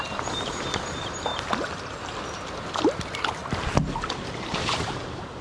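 Steady rush of a shallow creek running over riffles, with splashing and small knocks as a hooked wild brown trout is landed by hand in the shallows. One louder thump comes about three and a half seconds in.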